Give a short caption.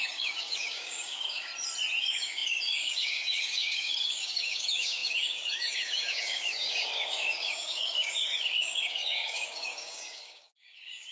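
A dense chorus of many small birds chirping and twittering without a break, a birdsong ambience recording.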